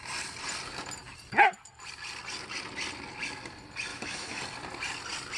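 Husky giving one short, sharp yip that rises steeply in pitch, a little under one and a half seconds in, over uneven scuffling noise.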